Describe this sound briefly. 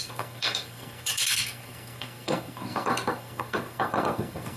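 Irregular clicks, scrapes and small metallic clinks of a screwdriver working on an electrical outlet, as the cover plate and receptacle screws are undone and the outlet is taken apart.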